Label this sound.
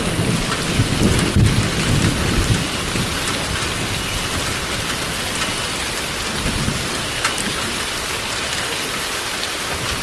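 thunderstorm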